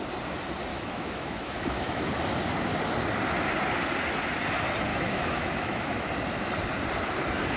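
Small Black Sea waves breaking and washing up the sand at the water's edge, a steady rush of surf.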